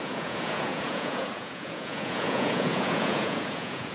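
Ocean surf breaking and washing up over the sand, swelling about two seconds in.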